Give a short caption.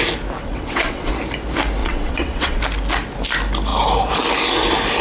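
Close-miked eating of spicy beef soup with noodles: chewing and small clicks of chopsticks and spoon against the bowl, with three long slurps.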